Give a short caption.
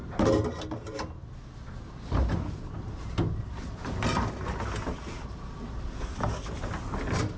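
Dishwashing in a commercial kitchen: dishes, pans and utensils clattering and knocking.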